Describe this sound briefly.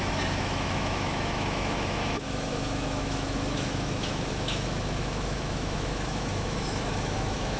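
A small engine running steadily at a constant speed.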